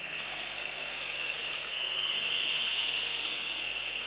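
Large congregation applauding and cheering, swelling louder over the first three seconds.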